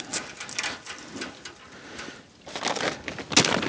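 Rustling and small clicks of hands working at a wire fence and handling a plastic packet of cable ties, quieter at first and louder and busier from about three seconds in.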